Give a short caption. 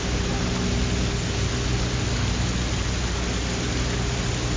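Steady rushing ambient noise of an indoor butterfly greenhouse, with a low, even hum beneath it.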